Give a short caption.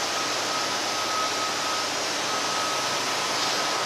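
Steady hissing background noise with a faint high whine.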